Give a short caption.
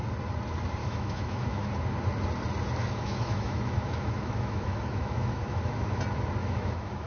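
A metal spoon stirs and scrapes a frying mixture of onions, garlic, chili and spices around a stainless steel pan. The food sizzles steadily, and the spoon makes scattered sharp clicks against the pan.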